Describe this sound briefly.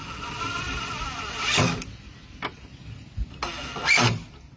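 Cordless drill driving screws into cedar fence boards.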